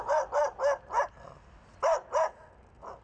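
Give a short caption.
A stray dog barking repeatedly: short, fairly high barks in quick runs of several, with brief pauses between the runs.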